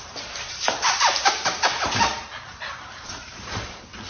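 Pit bull dogs, an adult and a puppy, moving and playing on a concrete garage floor: a scatter of short clicks and scuffs with dog noises, mostly in the first half, then quieter.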